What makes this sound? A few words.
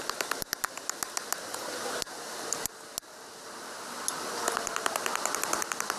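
wood tapping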